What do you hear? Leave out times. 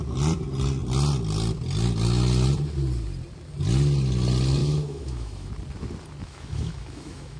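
Off-road 4x4 competition vehicle's engine revving hard in repeated bursts, pitch rising and falling, as it works up a steep muddy slope.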